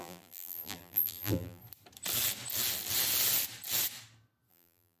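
Wrench turning a 14 mm through-bolt in a Yamaha PW50's frame: irregular metal clicks and knocks, then a couple of seconds of loud metallic scraping that stops abruptly.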